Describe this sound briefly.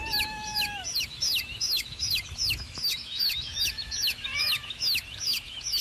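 Chicks peeping: a steady stream of rapid, high-pitched, falling peeps, with lower, slower clucking calls mixed in.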